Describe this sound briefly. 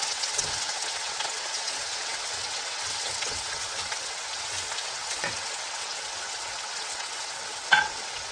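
Chopped onions sizzling as they fry in hot oil in an aluminium pot.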